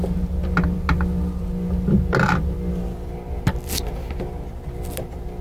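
A handful of light clicks and taps over a steady low hum, the loudest cluster about two seconds in.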